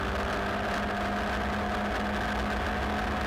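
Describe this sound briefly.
1971 Merlyn Mk20 Formula Ford's 1600 cc Ford Kent four-cylinder engine running hard at racing revs.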